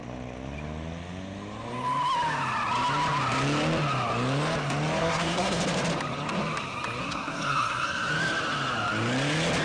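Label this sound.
car exhaust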